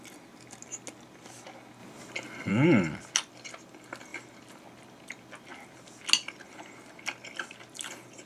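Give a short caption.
Metal spoon clicking and scraping on a ceramic plate of fried rice, with chewing.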